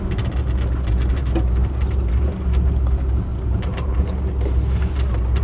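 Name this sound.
V8 engine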